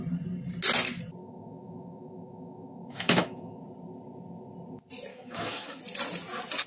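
Diagonal side cutters snipping through a wooden popsicle stick with one sharp crack. A few seconds later a stick is knocked down once on a wooden tabletop, then near the end popsicle sticks clatter and click as they are laid out and pushed together.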